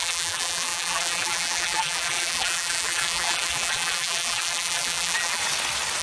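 Raw chicken pieces sizzling steadily in hot olive oil in a non-stick frying pan on high heat, as a wooden spoon stirs them.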